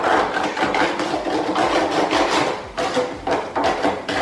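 A spoon scraping and smearing pasta sauce across the bottom of a disposable aluminium foil pan: a rapid, uneven series of short scrapes.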